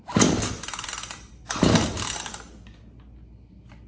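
Craftsman 16-inch 40cc two-stroke chainsaw being pull-started twice, each pull of the recoil starter cranking the engine over for about a second without it catching.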